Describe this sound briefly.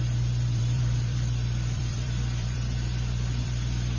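Shower running: a steady hiss of water spray with a low, even hum underneath. It stays unchanged throughout.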